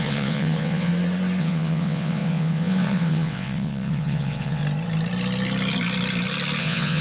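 Ferrari V8 sports car engine running steadily at a raised idle, with a short rise and fall in revs about two and a half seconds in.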